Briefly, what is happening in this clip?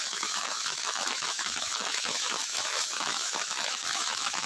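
Footsteps swishing and crackling through dense weeds and leafy ground cover: a continuous, irregular rustle of leaves and stems.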